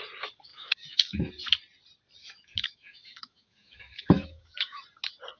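Close-up mouth sounds of a person eating pakhala, watery soaked rice, by hand: wet chewing and lip-smacking clicks. Two dull knocks, one early and one in the second half, and a louder wet slurp near the end.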